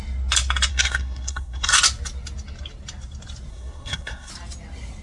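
Light clicks and scrapes of small screws and a plastic scorecard holder being handled as the screws are started by hand into a golf cart's steering wheel hub, over a low steady hum.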